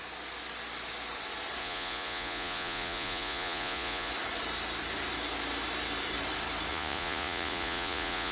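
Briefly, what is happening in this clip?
Wood-Mizer LT35 portable band sawmill running under power.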